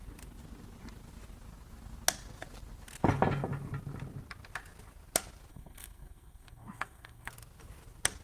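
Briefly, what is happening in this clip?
Scattered metallic clicks and knocks of a long ratchet working the connecting-rod cap bolts inside a GM 5.3 L V8 block.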